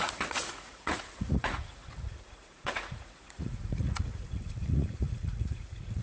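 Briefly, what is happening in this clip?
Shotguns firing at driven partridges: more than a dozen irregular shots from several guns, some near and loud, others fainter and farther off, with a low rumble at times in between.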